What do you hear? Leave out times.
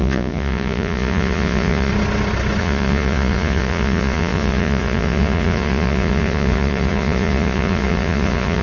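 2005 Case 580 Super M backhoe's four-cylinder diesel engine running steadily while the loader and backhoe are worked.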